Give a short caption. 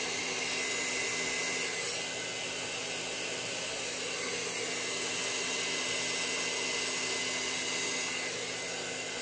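Hair dryer running steadily on its cool setting: a constant rush of air with a steady motor hum.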